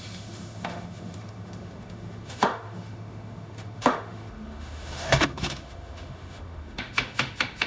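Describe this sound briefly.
Kitchen knife chopping through pineapple onto a plastic cutting board.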